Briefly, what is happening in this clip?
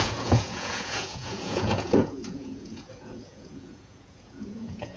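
Plastic bag crinkling and rustling as slime is pulled out of it by hand, with a couple of sharper crackles.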